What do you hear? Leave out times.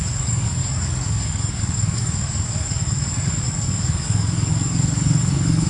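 Insects chirring steadily in a high, even tone.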